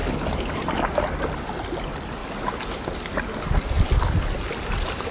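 Small waves lapping and trickling among shoreline rocks, over a low steady rumble.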